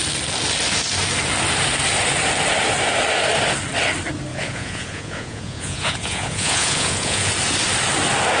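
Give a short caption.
Hands squishing and sloshing wet red clay mud in a basin of muddy water. Later, grainy crushed red dirt is poured into the water in long pours, with a few short pauses between them.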